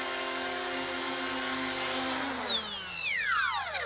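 E-flite Convergence VTOL's electric motors and propellers whining steadily in a low hover, then winding down in pitch from about two and a half seconds in as the model sets down on the grass and the motors stop.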